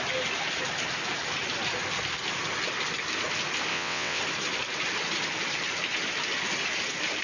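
Heavy rain pouring steadily onto tiled roofs and a muddy yard: a dense, even hiss that holds at one level throughout.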